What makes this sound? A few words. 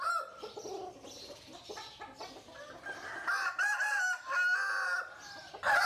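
rooster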